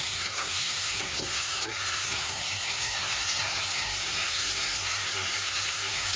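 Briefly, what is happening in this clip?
Raw chicken pieces with onion frying in oil in a steel kadai, sizzling steadily as they are stirred and tossed with a metal slotted spoon.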